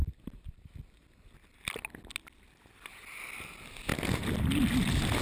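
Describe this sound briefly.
Breaking ocean surf and churning water washing over and around a GoPro in its waterproof housing, heard as several loud surges of rushing, sloshing water with quieter spells between.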